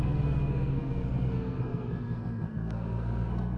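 Yamaha Inviter snowmobile's two-stroke engine running, a steady low hum; about two and a half seconds in it eases off to a lower, steadier note as the sled slows.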